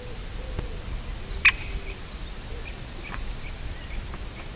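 A woodpecker giving short, sharp single calls, three of them a couple of seconds apart, at the start, about a second in and near the end.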